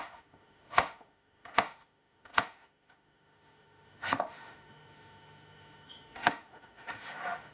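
Knife chopping butternut squash on a cutting board: four sharp knocks less than a second apart, then two more after longer pauses.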